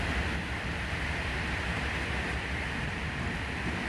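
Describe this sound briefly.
Metro-North M8 electric multiple-unit commuter train rolling past at low speed.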